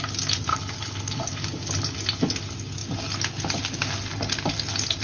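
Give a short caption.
Cubed onion sizzling and crackling in hot oil in a non-stick kadai, being lightly fried. A spatula stirs it, scraping and tapping against the pan now and then.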